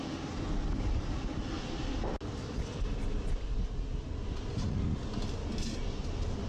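Steady loud rumbling roar of kitchen background noise, broken for an instant about two seconds in, with a few faint clicks later on.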